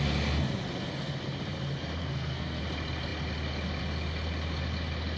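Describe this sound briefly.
A Nova Bus RTS's Cummins ISC inline-six diesel running steadily at idle, heard inside the bus near the rear-mounted engine.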